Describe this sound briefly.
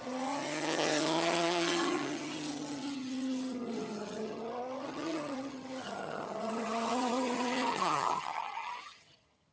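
Formula SAE race car's Honda 600cc motorcycle engine revving hard while lapping. Its pitch climbs under acceleration and drops sharply on lift-off several times.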